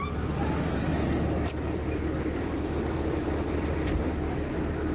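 Komatsu D155 bulldozer's diesel engine idling with a steady low hum, and a single click a little under two seconds in.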